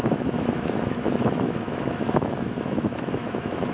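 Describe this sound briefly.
Wind rushing over the microphone and the rolling noise of a bicycle on a paved trail, a steady rush with frequent small clicks and knocks from the moving bike.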